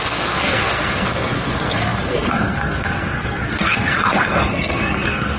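Water poured from a steel vessel into a hot iron kadhai of chicken and potato curry. It sets off a hiss that fades over the first couple of seconds into a quiet simmer, with a few light clicks past the middle.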